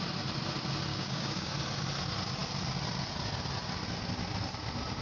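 Steady low hum and hiss from a gas stove with pots steaming on its lit burners, with a few faint clicks.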